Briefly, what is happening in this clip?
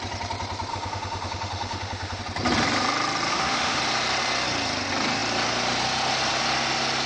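A four-wheel ATV engine idling close by with a steady, rapid putter.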